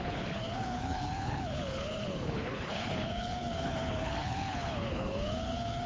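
FPV quadcopter's electric motors and propellers whining, heard from the quad's own onboard camera, the pitch wavering up and down with the throttle over a low rumble of wind and vibration.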